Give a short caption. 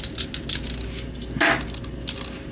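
Plastic parts of a Transformers Astrotrain action figure clicking and rattling as it is handled.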